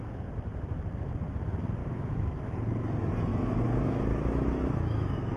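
Ride noise from a moving Yamaha Byson motorcycle in traffic: a steady low rumble of engine, wind and road noise, getting a little louder from about halfway through.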